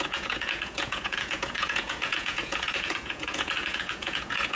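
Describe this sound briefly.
Continuous typing on a Qisan Magicforce 68 mechanical keyboard with Outemu Brown tactile switches.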